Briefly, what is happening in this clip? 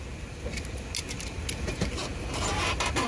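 A car tyre rolls over objects with a low rumble.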